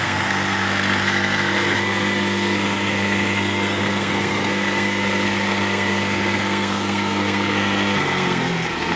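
An engine running steadily with an even hum, whose pitch shifts about eight seconds in.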